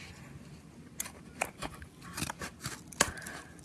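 Scissors snipping through the grips' packaging: about six sharp, irregularly spaced snips of the blades closing.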